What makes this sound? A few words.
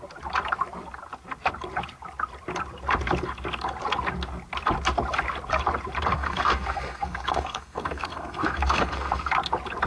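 boat hull water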